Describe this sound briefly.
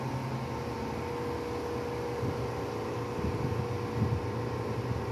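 Electric motor and hydraulic pump of a 250-ton tire press running with a steady hum and a couple of steady tones, driving the ram down to press a press-on forklift tire onto its wheel.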